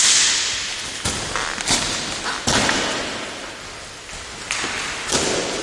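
A string of sharp thumps and slaps, about six in all at uneven intervals, the first the loudest, each ringing out briefly in a reverberant gym hall.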